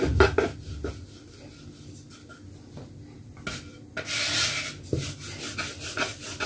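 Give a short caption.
Wooden rolling pin rolling out flatbread dough on a wooden board: irregular rubbing, scraping strokes with a few knocks of wood on wood.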